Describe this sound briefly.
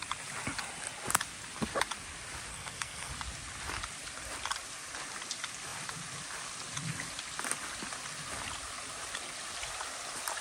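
Steady hiss of water.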